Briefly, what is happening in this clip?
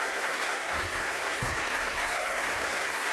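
Audience applauding steadily, with a few voices calling out above the clapping.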